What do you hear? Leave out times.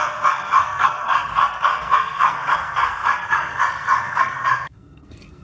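Model train running on the track with a loud, quick, steady clicking and a motor whine.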